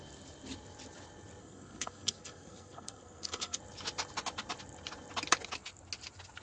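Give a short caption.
Scattered sharp clicks and knocks of handling as a small woofer driver is fitted into the plastic housing of a cylindrical Bluetooth speaker.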